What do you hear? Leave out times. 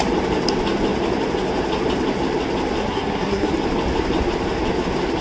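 Steady mechanical hum, with faint scratches of a pencil drawing lines on paper against a plastic scale.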